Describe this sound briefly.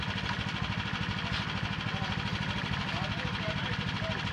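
An engine idling steadily.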